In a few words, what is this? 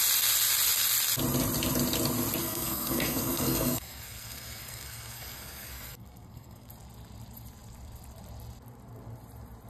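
water tap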